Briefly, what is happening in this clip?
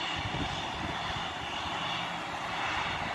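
Boeing 737 airliner jet engines running at taxi power.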